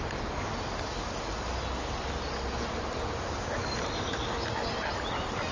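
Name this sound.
outdoor ambience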